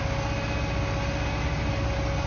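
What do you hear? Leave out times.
A patpat's single-cylinder diesel engine runs steadily under way, heard from its open cab.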